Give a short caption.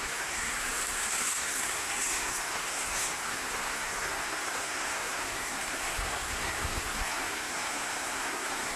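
Shallow woodland stream running and trickling over stones, a steady watery rush.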